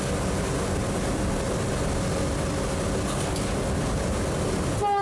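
Electric locomotive running along the track, heard from inside the cab as a steady low rumble of wheels and running gear, with a short single-tone horn blast near the end.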